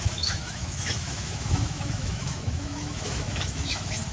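Outdoor ambience: a steady low rumble with scattered short, high chirps.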